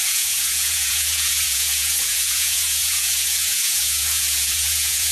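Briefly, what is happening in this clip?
Shower water running steadily in a tiled shower stall, an even hiss throughout.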